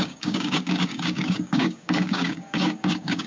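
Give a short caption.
A pestle scraping and grinding round a mortar, mixing a chilli-garlic basting paste after oil has been added.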